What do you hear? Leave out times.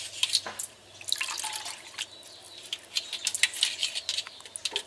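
Water sloshing and dripping as red ant eggs are swished in an aluminium sieve dipped in a basin of water, in many small irregular splashes.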